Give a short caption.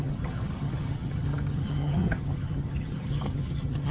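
Wind rumbling steadily on the microphone.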